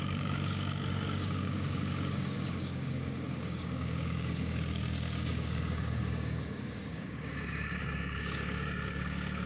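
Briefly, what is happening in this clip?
Hanomag tractor's diesel engine running steadily under load as it pulls a hay mower through the field.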